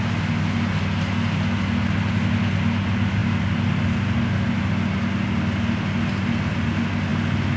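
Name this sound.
tractor engine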